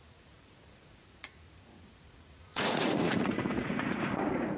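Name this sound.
rifle shot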